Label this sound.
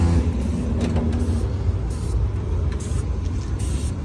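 engine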